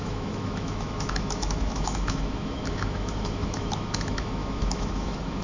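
Typing on a computer keyboard: a run of light, irregularly spaced keystrokes.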